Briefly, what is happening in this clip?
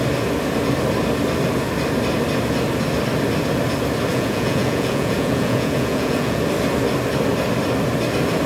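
Dental mask production machine running with a steady mechanical drone.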